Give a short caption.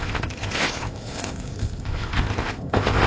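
Plastic poly mailer crinkling and rustling in irregular bursts as a folded tote bag is pushed inside and the envelope is handled.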